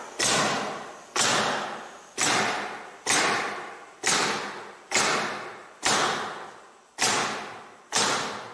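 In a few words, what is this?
nail gun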